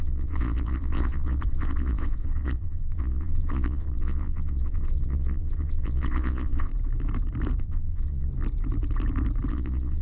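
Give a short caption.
Pickup truck driving a rough gravel road, heard from inside the cab: a steady low rumble from the tyres and suspension, with frequent small clicks and rattles of gravel and loose parts.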